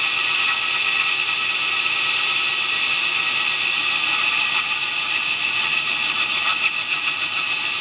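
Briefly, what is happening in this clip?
2x72 belt grinder running a fine Scotch-Brite surface conditioning belt, with a steel knife blade held against it to finish the bevel: a steady high whine with a hiss.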